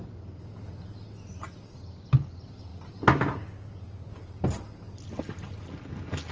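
Wheeled mini boat being handled and pushed on a concrete launch ramp: a few sharp thumps and knocks, the loudest about two seconds in, over steady outdoor background noise. Near the end a brief shout is heard, then the sound cuts off suddenly.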